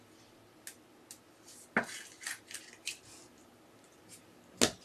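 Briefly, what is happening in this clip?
Trading cards being handled on a desk: scattered light clicks and taps of cards and hard plastic card holders, with a few soft brushing sounds.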